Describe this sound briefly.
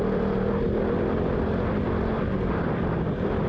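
KTM RC200's single-cylinder engine running while being ridden.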